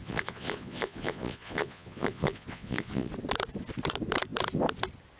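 Footsteps crunching in frozen snow: a run of sharp, irregular crunches that come faster around three to four seconds in.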